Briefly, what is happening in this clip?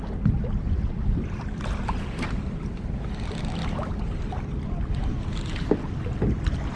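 Wind buffeting the microphone as a steady low rumble, with small waves lapping and slapping against a plastic fishing kayak's hull in irregular little splashes.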